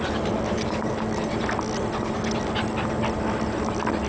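Two puppies play-wrestling on a hard floor: scattered short clicks and scuffles of paws and claws, over a steady low hum.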